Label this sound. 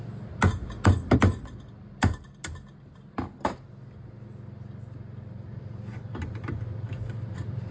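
tool knocks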